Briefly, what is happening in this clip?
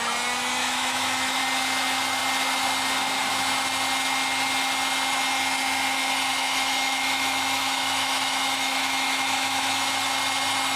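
Heat gun running steadily.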